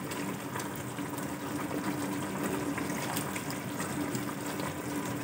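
Chicken and vegetable sauce simmering in a non-stick pan, bubbling faintly as a silicone spatula stirs through it while cornflour slurry is stirred in to thicken it. A faint steady hum runs underneath.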